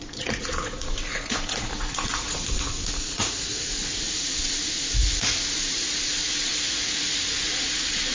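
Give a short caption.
Fizzy diet cola poured from a plastic bottle into a glass: splashing and crackling with a few sharp clicks.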